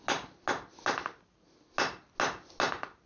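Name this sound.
hammer on anvil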